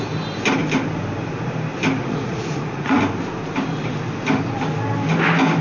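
Light knocks and clicks as a folded paratha is pressed and turned by hand on a dry iron tawa, with the pan shifting on the stove. The knocks come irregularly, about seven of them; the sharpest is about two and a half seconds in and another comes near the end, over a steady low hum.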